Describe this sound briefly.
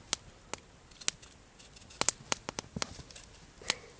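Wood campfire crackling under a cooking pot.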